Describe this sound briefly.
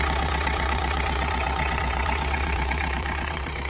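Škoda Felicia pickup's 1.9-litre naturally aspirated diesel idling on sunflower oil. First comes a deep exhaust rumble at the tailpipe.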